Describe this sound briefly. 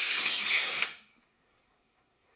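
Cordless drill boring stud holes through a snowmobile's rubber track.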